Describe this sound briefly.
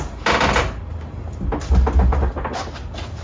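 Heavy steel Cannon gun safe being rocked and shoved across a concrete floor: scraping and grinding.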